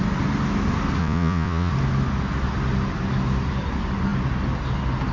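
Steady road traffic noise with a low engine hum, which fades after about three seconds.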